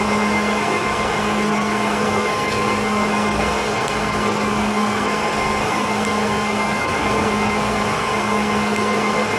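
Steady fan-like whirring room noise with a constant hum, broken by four faint clicks.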